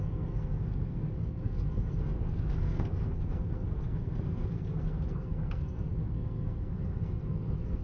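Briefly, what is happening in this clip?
John Deere 200LC (Hitachi EX200) excavator's diesel engine running steadily as the machine travels on its tracks, a constant low drone with a few faint clicks.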